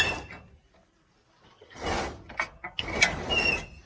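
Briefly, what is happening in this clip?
Manure spreader's floor chain being dragged by hand.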